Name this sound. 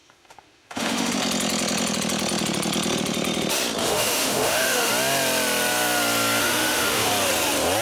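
chainsaw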